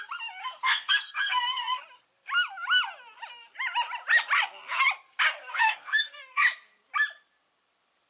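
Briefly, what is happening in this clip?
Two smooth collie puppies play-fighting, giving high-pitched barks, yips and growls in quick runs.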